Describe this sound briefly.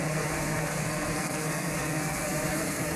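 Water-jet-propelled workboat engines running steadily under way: an even engine drone with a steady hiss over it.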